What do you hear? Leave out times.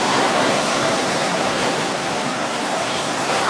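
Sea surf breaking and washing up the beach: a steady, loud rush of water, with faint voices of bathers underneath.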